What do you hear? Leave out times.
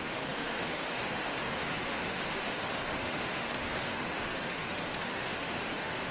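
Strong wind and breaking surf: a steady, even roar of noise.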